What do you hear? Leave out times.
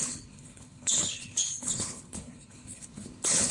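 Badminton rally.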